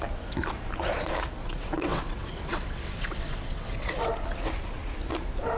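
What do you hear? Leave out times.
Close-up eating sounds: wet chewing and crunching of bamboo-shoot curry, with small clicks and scrapes of a metal spoon in a plastic container.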